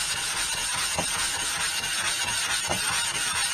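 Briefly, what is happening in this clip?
A wet 400-grit water stone rubbed back and forth face-down on a diamond plate to flatten it.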